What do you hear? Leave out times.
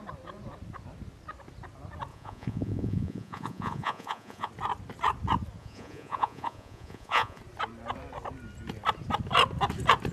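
Rooster clucking and squawking in short repeated calls while being carried by hand.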